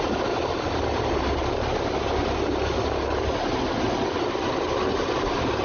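Steady low rumble and hiss of a car's cabin, with no distinct events.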